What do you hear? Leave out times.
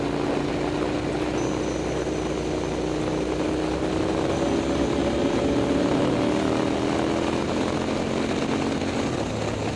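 KTM 990 SMT's V-twin engine through a LeoVince aftermarket exhaust, heard from on board while riding.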